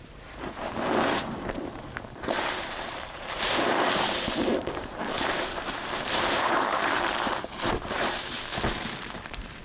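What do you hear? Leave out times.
A soapy, foam-laden sponge being squeezed by hand over and over.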